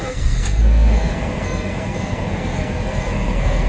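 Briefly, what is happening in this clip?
A 2011 Suzuki SX4's 2.0-litre four-cylinder engine idling.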